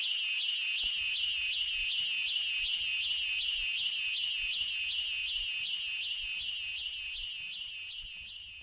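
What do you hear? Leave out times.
A loud, high warbling alarm-like tone that wavers rapidly and evenly, over a faint low rumble.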